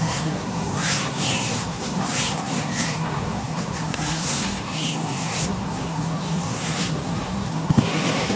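Hands rubbing and stroking a foot during a massage: soft, irregular swishing strokes over skin, with a steady low hum behind and a light knock or two near the end.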